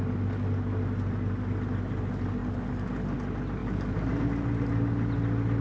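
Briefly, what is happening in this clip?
Kubota KX057-4 compact excavator's diesel engine running steadily under hydraulic load.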